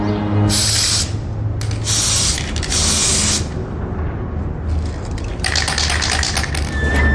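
Three short hissing bursts of spray, each about half a second long, then near the end a couple of seconds of dense rattling clicks.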